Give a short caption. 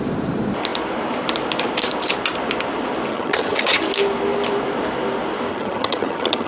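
A Brother P-touch handheld label maker is keyed with clicking taps.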